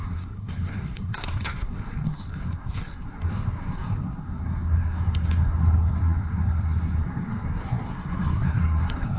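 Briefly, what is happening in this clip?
Wind buffeting the microphone as a steady low rumble.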